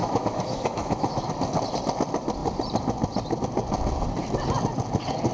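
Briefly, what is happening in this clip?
Cruiser skateboard wheels rolling steadily over stone paving slabs: a loud, continuous gritty rumble with an occasional sharper click.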